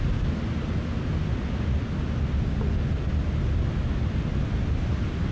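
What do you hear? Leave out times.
Steady rushing wind noise on the camera microphone, with a restless low rumble.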